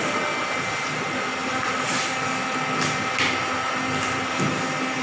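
Steady electrical hum and fan whir of a CCTV monitoring room's equipment, with a couple of faint clicks about two and three and a half seconds in.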